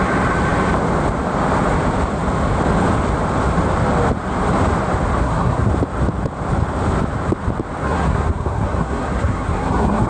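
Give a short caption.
Steady road and wind noise of a vehicle driving at highway speed, heard from inside the cabin.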